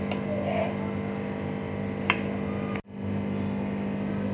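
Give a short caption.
Steady electrical hum with a few light clicks of a metal spatula against the pan and plate.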